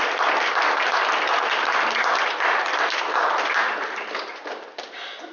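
Audience applauding, dense and steady at first, then thinning out and dying away over the last couple of seconds.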